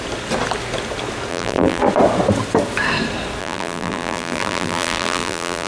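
A quick cluster of sharp knocks and clinks of glasses and tableware on a table, about one and a half seconds in, over quiet room noise.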